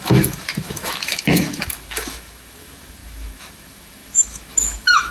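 Beagle puppy whimpering in a few short, high squeaks near the end, after two sharp knocks early on.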